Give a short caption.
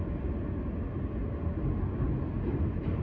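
Kawasaki R160B subway car with Alstom propulsion running on the track: a steady, loud rumble with a faint steady whine over it.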